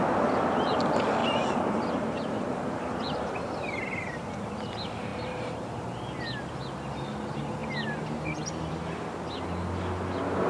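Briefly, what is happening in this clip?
Street traffic on a wet road.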